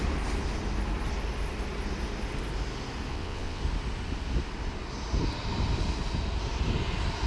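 Wind rushing over the microphone of a bike-mounted action camera while riding, a steady heavy low rumble mixed with city traffic noise.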